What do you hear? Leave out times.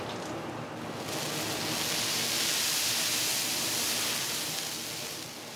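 Sizzling on a hot oiled iron griddle: a low steady sizzle.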